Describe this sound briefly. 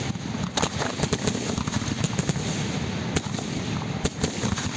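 Fireworks display: many shells and fountains firing and bursting in quick succession, a dense, continuous run of sharp bangs and crackle with no pauses.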